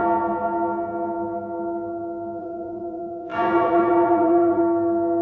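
A large bell tolling twice, about four seconds apart, each stroke ringing on and slowly dying away.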